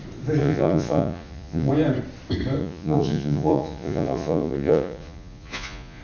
A conference about radicalism, made by Alain Grignard, an excellent islamologist. During a very too short hour, he explains how people could dive in a radicalism way of thinking. Recorded in the Governor's institution in Wavre.
Wavre, Belgium, January 2017